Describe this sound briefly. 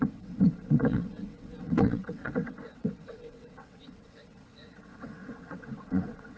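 Irregular knocks and bumps on the fibreglass hull of a Laser sailing dinghy, carried through the deck, as the boat is handled and climbed into in shallow water.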